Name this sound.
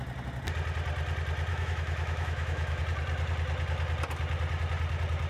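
motorcycle engine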